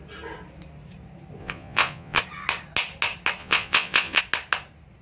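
A small hammer tapping steel E and I laminations into a small transformer's core: about a dozen quick, evenly spaced strikes, about four a second, starting about two seconds in and stopping shortly before the end.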